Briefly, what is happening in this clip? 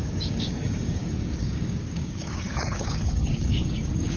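Wind buffeting the microphone: a steady low rumble.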